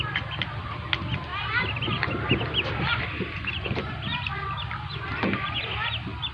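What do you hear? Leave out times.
A brood of newly hatched ducklings peeping constantly, many short, high calls overlapping. A low steady hum runs underneath.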